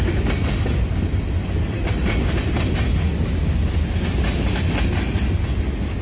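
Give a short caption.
Empty bulk-grain hopper cars of a freight train rolling past, wheels clacking in a regular rhythm over a steady low rumble.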